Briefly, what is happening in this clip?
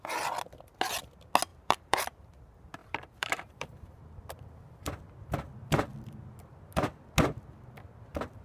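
Boning knife chopping vegetables on a plastic cutting board.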